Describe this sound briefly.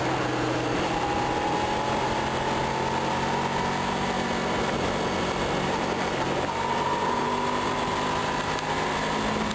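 Honda VFR800 Interceptor's V4 engine running at road speed.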